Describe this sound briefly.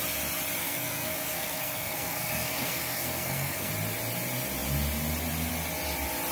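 WAP Combate 2600 pressure washer with a 2100 PSI induction motor running steadily under load, its water jet hissing against the floor.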